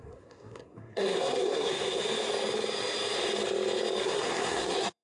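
Electric hand mixer switched on about a second in, its beaters whirring steadily through egg batter in a stainless steel bowl, with a motor whine; the sound cuts off suddenly near the end.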